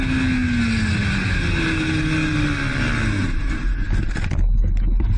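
Motorcycle engine over heavy wind noise, its note falling twice as the bike slows. About four seconds in, the bike leaves the track into grass, with a few knocks and then a heavy low rumble.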